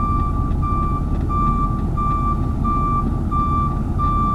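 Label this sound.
reversing alarm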